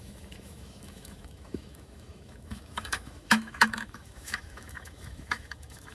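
Crawfish being shaken out of a net into a plastic bucket: a run of sharp clicks and rattles starting about two and a half seconds in, the loudest two close together about three and a half seconds in.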